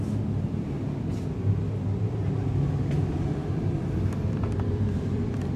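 Steady low mechanical hum of a running air conditioner, with a few soft footsteps on the floor.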